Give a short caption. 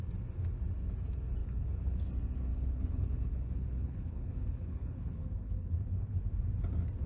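An old car driving uphill on a gravel forest road, its engine and tyres heard from inside the cabin as a steady low rumble.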